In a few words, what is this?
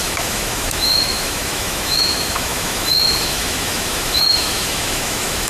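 roe deer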